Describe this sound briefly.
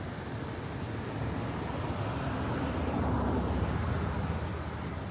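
A motor vehicle passing.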